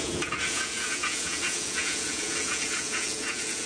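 Mee goreng noodles sizzling in a hot wok, with the steel ladle scraping and knocking against the wok about three times a second as they are stir-fried.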